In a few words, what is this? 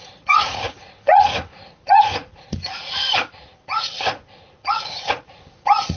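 dog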